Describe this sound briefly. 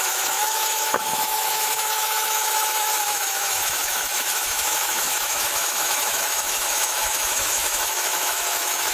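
Small cordless one-handed electric mini chainsaw running steadily and cutting through a wooden log, the chain chewing through the wood. A humming note comes and goes several times over the cutting noise.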